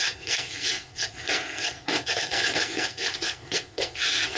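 Shaving brush lathering soap on a bearded face: a run of short bristly swishes, about two a second, with one longer swish near the end.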